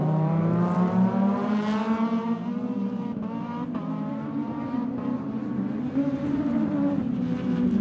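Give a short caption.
Several STC-1600 rallycross cars, among them a Škoda Fabia Mk1, racing at high revs, their engine notes climbing and dropping over and over through gear changes and lifts.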